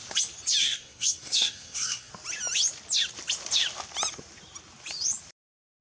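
Infant long-tailed macaque giving distress screams: a rapid series of high, shrill screams that arch up and down in pitch, some with a quick wavering pitch, with a brief dropout near the end.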